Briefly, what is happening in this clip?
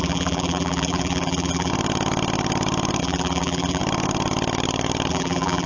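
Predator 670cc V-twin engine of a Yerf Dog 3203 go-kart running steadily.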